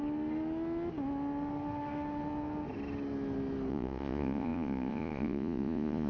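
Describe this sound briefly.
Kawasaki Ninja H2's supercharged inline-four engine running under way, heard from the saddle.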